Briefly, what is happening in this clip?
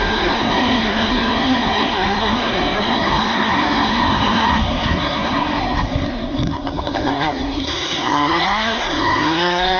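A 125cc four-stroke dirt bike engine under way at steady revs.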